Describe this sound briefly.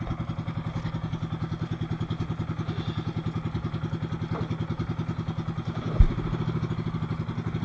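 Small boat engine of a motorised outrigger fishing boat running steadily at an even pitch.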